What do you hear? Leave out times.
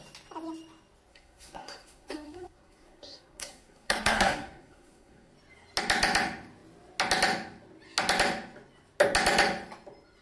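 Steel wood chisel pared by hand into the lock mortise cut in a wooden door edge.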